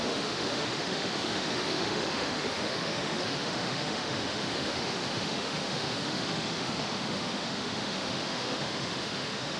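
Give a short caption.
Waterfall rushing, a steady wide hiss of falling water.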